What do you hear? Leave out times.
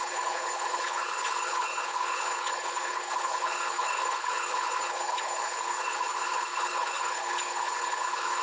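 UP Plus 2 3D printer printing: its stepper motors make quick, shifting whining tones over a steady hum from the extruder fan.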